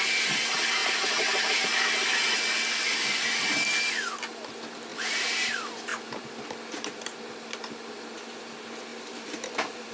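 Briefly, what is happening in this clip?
Broccoli stir-fry sizzling in a frying pan.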